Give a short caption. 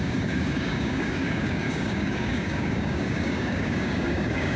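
Freight train's open gondola wagons rolling past close by at steady speed: a loud, even rumble of steel wheels on the rails.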